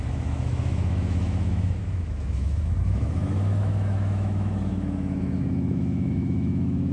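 1968 Chevrolet Chevelle's engine running as the car pulls away, its note climbing about halfway through as it accelerates, then holding steady.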